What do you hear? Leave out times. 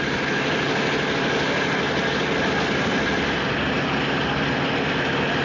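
Steady drone of a ferry's engine heard on board, with a constant high whine over it and a rush of wind and water noise.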